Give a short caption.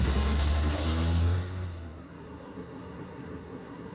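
McNeilus Autoreach automated side-loader garbage truck running at idle with a steady high hydraulic whine while its arm lifts and dumps a cart, with three sharp knocks of the arm and cart against the body.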